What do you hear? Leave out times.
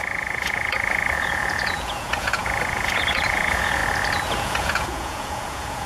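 European nightjar churring.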